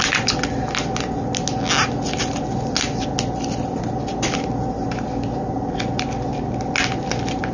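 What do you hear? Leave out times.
Thin plastic water bottle and a small drink-mix packet being handled: sparse sharp crinkles and crackles.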